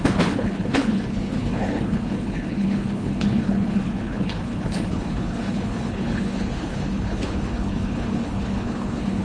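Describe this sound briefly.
Steady low machine hum with a few scattered sharp clicks and taps over it.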